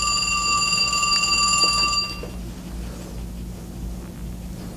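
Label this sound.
telephone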